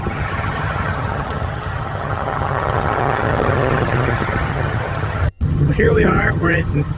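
Steady road and engine noise of a moving vehicle, slowly growing louder, which cuts off abruptly about five seconds in; a voice then starts talking.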